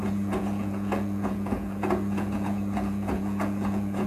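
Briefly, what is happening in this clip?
Midea front-loading washing machine's motor turning the drum with a wet blanket inside during the wash cycle: a steady low hum with many small clicks and knocks from the tumbling load.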